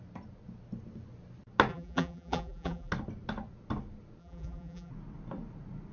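A quail egg tapped repeatedly on the rim of a small glazed ceramic bowl to crack its shell. A couple of light clicks come first, then about seven sharp taps, roughly three a second, starting about one and a half seconds in.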